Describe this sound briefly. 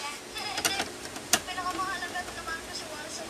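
Untranscribed voices talking in the background.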